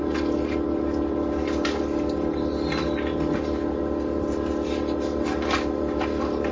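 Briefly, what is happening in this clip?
Steady hum of a machine running in the room, a set of even, unchanging tones, with scattered soft clicks and rustles of papers being handled.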